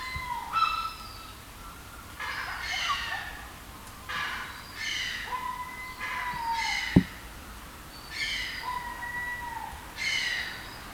South Walks Road, Dorchester, Dorset, UK - Seagulls and jackdaws nesting at dusk
Standing on the pavement just as the last daylight is fading. In the trees above jackdaws are nesting and making daft noises. Somewhere amongst the rooftops behind, seagulls are nesting. You can hear the baby seagulls making a noise. A few cars pass.
Tascam DR40, built-in mics.
22 June